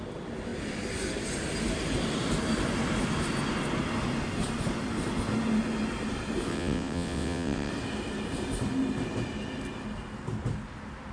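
Passenger train passing over a level crossing: a steady rumble of wheels on rail with repeated clacking, and a thin high wheel squeal in the second half. It builds about half a second in and falls away as the last coach clears, about ten and a half seconds in.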